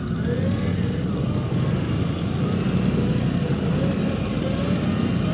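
CFMOTO CForce 1000 ATV's V-twin engine running steadily at low speed on a dirt trail, its pitch rising slightly a couple of times.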